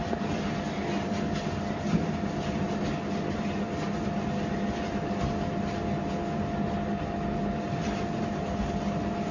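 Cloth in a rubber-gloved hand scrubbing tiled floor: soft, irregular rubbing strokes over a steady hiss and a faint constant hum.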